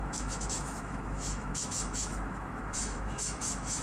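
Felt-tip highlighter marker rubbing on paper in a series of short, quick strokes, faint.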